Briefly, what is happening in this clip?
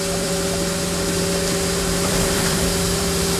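Skid-steer and compact loader engines running steadily while a hydraulic hopper broom sweeps debris.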